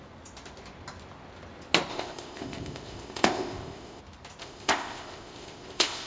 Plazuela de Rosanes, Sueca, Valencia, Spain - Rain dripping on plastic
Water drops falling onto plastic after rain, in the interior courtyard of an apartment block.
Recorded on a Zoom H2n XY mics.